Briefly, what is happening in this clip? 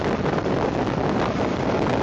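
E-Z-GO golf cart being driven.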